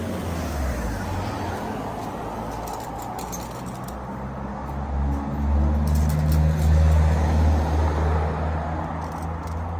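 A motor vehicle's engine running close by in street traffic, a low rumble that swells to its loudest about six to eight seconds in and then eases off as the vehicle passes.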